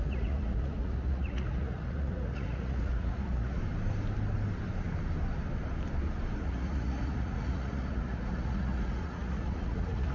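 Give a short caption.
City street traffic: a steady low rumble of passing vehicles under a general urban hum.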